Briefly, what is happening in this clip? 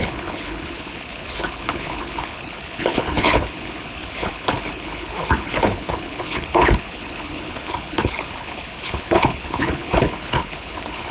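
Light rustles and taps at irregular intervals as cross-stitch charts and packets are handled and pulled out one by one.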